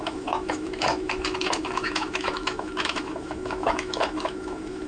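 Light, irregular clicks and taps of small parts and packaging being handled while fetching a replacement spindle motor, a few louder knocks among them, over a faint steady hum.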